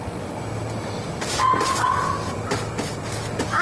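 A crow cawing near the end, with harsh falling calls over faint outdoor background. A shorter held animal call comes about halfway through.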